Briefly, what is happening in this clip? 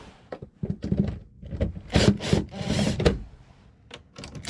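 Irregular knocks, clatters and scrapes of a plastic cover and a wooden cabinet being handled as an RV's power distribution panel is opened up and worked on by hand.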